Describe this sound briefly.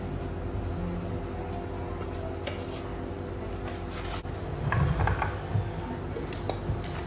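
Light clicks and knocks of small kitchen items such as a glass cup being lifted and set down on a countertop, with a cloth rubbing the surface, over a faint steady hum.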